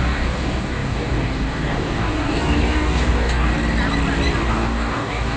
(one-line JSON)
{"title": "New Taipei City, Taiwan - SoundWalk, Traditional markets", "date": "2012-11-09 11:38:00", "latitude": "25.06", "longitude": "121.50", "altitude": "17", "timezone": "Asia/Taipei"}